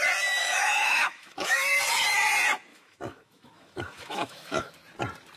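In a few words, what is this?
pig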